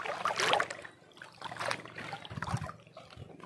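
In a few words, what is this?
water splashing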